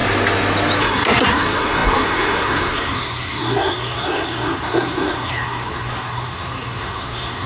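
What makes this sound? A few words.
insects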